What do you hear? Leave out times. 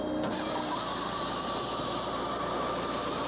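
Japa 395 firewood processor running off a tractor's PTO. The engine and hydraulics drone steadily, and their pitch sags and recovers under load.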